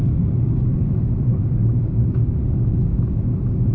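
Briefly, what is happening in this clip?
Steady low rumble of an Airbus A330-300's cabin noise, engines and airflow heard from inside the passenger cabin, with a few faint ticks.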